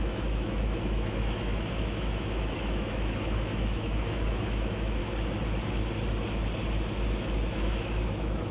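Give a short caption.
Boat engine running steadily with a low throb, under the rushing of water churned up in the propeller wake and wind buffeting the microphone.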